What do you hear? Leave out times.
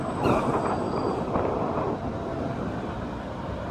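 Road traffic passing on a multi-lane road: a steady rush of tyres and engines.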